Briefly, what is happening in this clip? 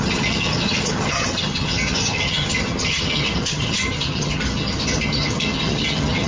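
Commercial gas range with its burners running in a steady rush, and water boiling in a stockpot as noodles are blanched in a mesh strainer basket. A dense, irregular crackling and bubbling runs throughout.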